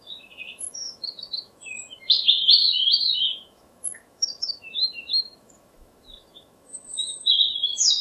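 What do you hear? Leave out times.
European robin singing.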